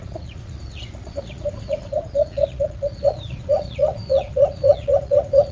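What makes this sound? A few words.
dove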